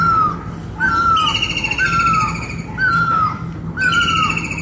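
Great barbet (nyauli) calling, a mewing note falling in pitch, repeated about once a second. A second bird's higher, fast twittering phrases overlap it twice.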